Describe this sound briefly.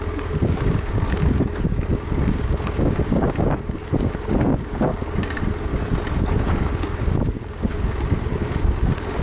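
Adventure motorcycle ridden down a rocky dirt trail: the engine running under an uneven rumble of knocks and rattles as the bike goes over the rough ground.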